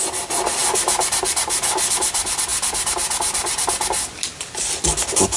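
Fine 1500-grit sandpaper rubbed back and forth under fingertips over a lacquered wooden instrument back, lightly sanding out a line in the finish. It is a quiet, even scratching of about five short strokes a second, with a single sharp click about four and a half seconds in.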